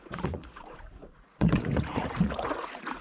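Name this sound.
kayak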